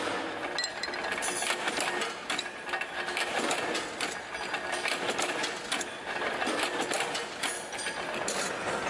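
Power press in a steel workshop running, with dense, irregular metallic clanks and knocks as steel sprocket blanks are fed onto the die and handled, over a steady machine din.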